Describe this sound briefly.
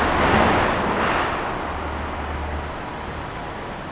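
Distant roar of a Boeing 747-8's four GEnx turbofan engines at takeoff power, mixed with low wind rumble on the microphone.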